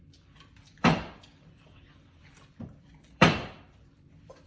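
Small plastic water bottle being flipped and hitting the tabletop: a sharp knock about a second in, a faint tap, then a second loud knock about three and a half seconds in.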